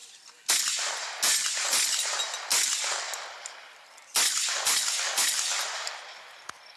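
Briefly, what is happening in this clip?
Rifle fired in rapid strings of shots with short pauses between them, each string trailing off, mixed with the clang and ring of bullets striking steel targets.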